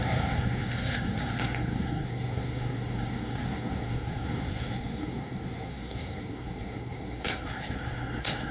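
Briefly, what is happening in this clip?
Sharp hollow knocks of work on bamboo poles, coming in scattered groups.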